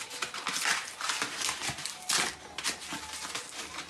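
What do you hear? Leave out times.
Stunt scooter being assembled by hand: the metal handlebar worked into its clamp with irregular clicks, knocks and scrapes.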